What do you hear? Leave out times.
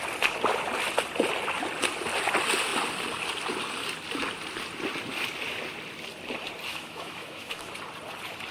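Swimmers splashing in pool water.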